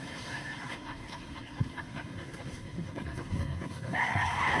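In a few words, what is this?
rooster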